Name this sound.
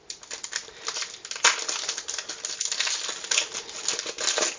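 foil wrapper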